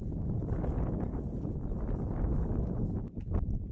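Wind rumbling and buffeting on the camera microphone, with hikers' footsteps. A few sharp knocks come about three and a half seconds in.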